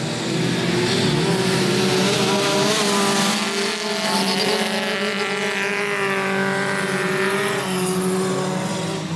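Racing car engines at full throttle on a dirt track, one car passing close by, loudest around three seconds in, its engine note then falling in pitch as it pulls away, with other cars running behind.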